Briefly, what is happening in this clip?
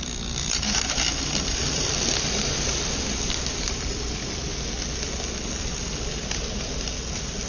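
Athearn HO scale GP40X model diesel locomotive running along the track.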